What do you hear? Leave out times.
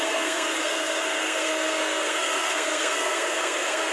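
Steady diesel drone of a crawler excavator's engine and hydraulics working while it loads soil, with a constant humming tone on top.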